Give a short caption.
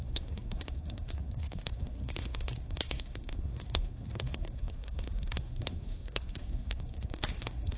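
Log fire in a fireplace crackling, with frequent irregular sharp pops and snaps from the burning wood over a low steady rumble.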